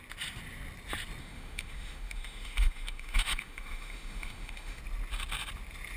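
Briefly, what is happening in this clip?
Wind buffeting an action camera's microphone, with scattered clacks and scrapes of feet moving over loose rocks.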